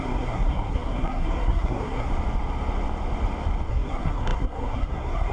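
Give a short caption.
Motorcycle riding along a busy highway: its engine running steadily under road and traffic noise.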